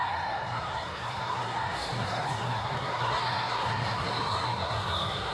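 Busy sports-hall ambience of volleyball play: balls being struck and bouncing, many short knocks scattered throughout, under a steady background of voices, echoing in the large hall.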